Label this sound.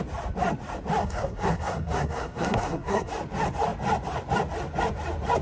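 hand saw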